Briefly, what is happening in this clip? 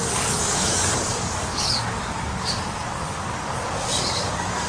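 Woodland ambience.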